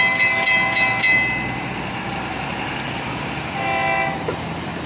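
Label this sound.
train horn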